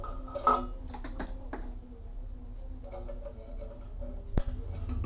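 Cable and plastic handling on a PowerBeam M5-400 dish as an Ethernet cable is pushed into its radio's port: light scattered clicks and rustles, then a sharp click about four and a half seconds in, followed at once by a loud low thump that fades away.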